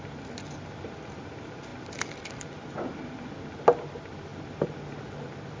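Soft scattered clicks and ticks of fly-tying handling: thread paid out from a bobbin and wrapped around a hook held in a vise, with a thin plastic strip pressed on the hook's back. A quick run of sharp little ticks comes about halfway through, with a few louder clicks after it, over a faint low hum.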